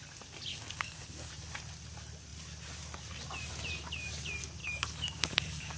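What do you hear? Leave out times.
Farmyard sounds over a low steady hum.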